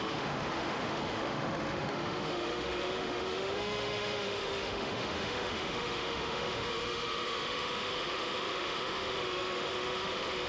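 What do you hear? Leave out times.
Octocopter's eight electric motors and propellers running steadily in flight, heard from on board the craft.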